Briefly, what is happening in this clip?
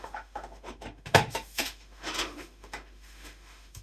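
Bathroom items being picked up, moved and set down around a sink: irregular bursts of knocks, clinks and rustling with short pauses between.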